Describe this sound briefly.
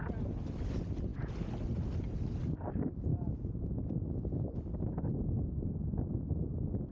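Wind buffeting the microphone, with water rushing and splashing along the hull of a small sailboat under way in choppy water.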